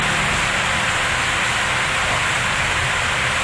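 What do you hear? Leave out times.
Steady machine-shop noise: an even, unbroken hiss with a low motor hum from running machinery.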